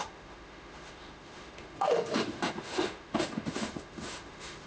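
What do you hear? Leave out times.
Plastic shaker cup being shaken.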